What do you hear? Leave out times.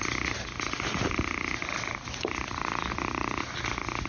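Kitten purring steadily, close to the microphone, while it is being brushed. A few brief knocks from handling break in now and then.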